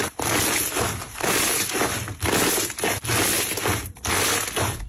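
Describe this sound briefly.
Hands squeezing and kneading slime, making dense crackling and popping.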